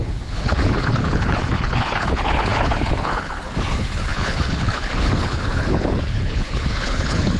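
Wind buffeting the microphone of a mountain biker's action camera at speed, over the rumble and clatter of the bike's tyres and frame on a dirt bike-park trail. The rush is continuous and loud, heaviest in the low end, with irregular knocks.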